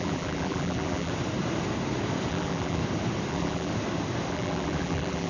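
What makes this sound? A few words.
waterfall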